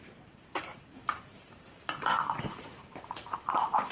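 Twist-off lids being screwed onto small glass jars: a few separate clicks and clinks, then from about two seconds in a busier run of scraping and clicking as the lids are turned down onto the jar threads.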